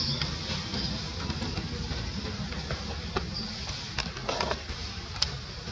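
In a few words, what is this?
bird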